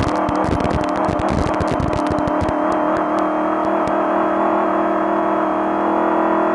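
Trophy truck engine running steadily at high revs, heard from inside the cab while the truck accelerates. For about the first three seconds there is a dense clatter of sharp knocks and rattles, which thins to a few ticks and then stops, leaving only the engine drone.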